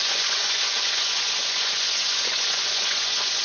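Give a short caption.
Pieces of salted silver barb deep-frying in hot oil in a wok.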